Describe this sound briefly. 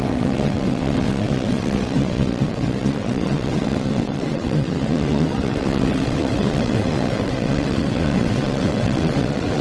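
CSX freight train of enclosed autorack cars rolling past, a steady rumble of steel wheels on the rails, heaviest in the low range and unchanging in level.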